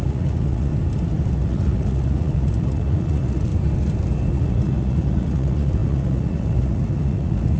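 Steady low rumble of a jet airliner moving on the ground, heard from inside the passenger cabin.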